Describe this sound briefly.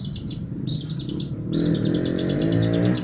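Caged long-tailed shrike (cendet) singing a fast, high chattering trill in short bursts.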